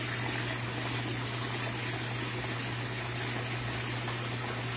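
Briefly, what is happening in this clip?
Steady rushing of a shallow mountain river flowing over rocks.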